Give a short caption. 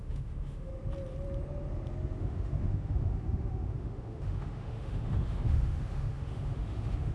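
Car driving along a town road: a steady low rumble of road and wind noise.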